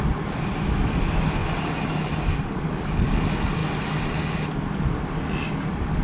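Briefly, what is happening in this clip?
Steady low hum and noise, with scattered sharp clicks and knocks of tools and parts as a cordless drill/driver is worked at the steering column.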